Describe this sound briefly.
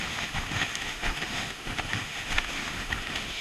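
Footsteps of a hiker walking on a packed-snow trail, a steady walking-pace run of soft thuds with sharp crunching clicks among them.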